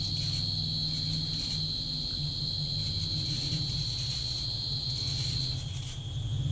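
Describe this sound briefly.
Insects calling in steady high-pitched drones.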